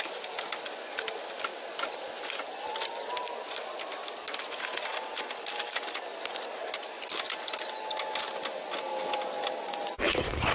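Scattered light clicks and knocks of hands working on a pickup's radiator, its fittings and the plastic shroud clips while pulling the radiator out, over a faint steady hiss.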